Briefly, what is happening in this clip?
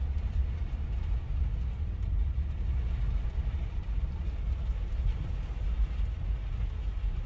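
Low, steady rumble inside a motorhome cab being towed on a wet road.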